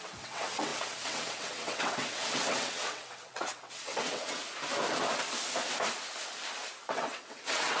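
Irregular rustling and scuffing noises in clusters, loudest near the end.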